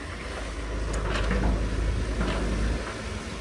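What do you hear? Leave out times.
Excavators digging: the diesel engine of a Volvo EC210DL tracked excavator runs steadily under load, with a deep rumble and a few short knocks from the bucket working the earth.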